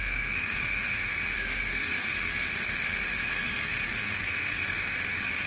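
ATV engine idling, heard faintly as a low, steady rumble with a light hiss over it.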